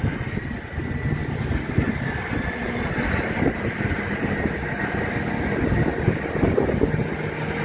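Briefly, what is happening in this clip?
Class 158 diesel multiple unit running past close by.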